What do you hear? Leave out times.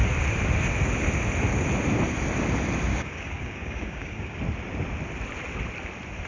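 Wind buffeting the microphone over sea water washing against jetty rocks, a steady rushing hiss with gusty low rumble.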